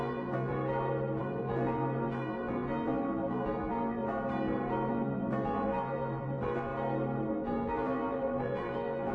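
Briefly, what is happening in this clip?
Four church bells swinging in full peal, tuned to a Westminster chord, the largest a 1906 Causard bell in C-sharp.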